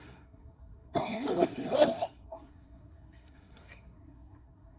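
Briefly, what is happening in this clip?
A man coughing and hacking in four fits.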